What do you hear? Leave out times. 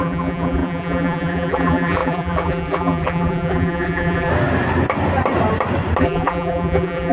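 Cleaver chopping grilled meat on a wooden chopping block: sharp, irregular knocks.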